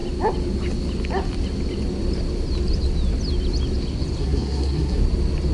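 Open-air ambience over the water: a steady low rumble with a faint steady high tone, and a few short chirping animal calls, two falling ones early and a quick cluster of high chirps in the middle.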